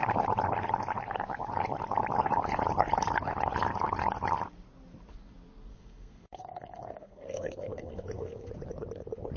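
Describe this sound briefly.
A person's mouth-made motorcycle engine noise, a buzzing lip-trill 'brrr', held at a steady pitch.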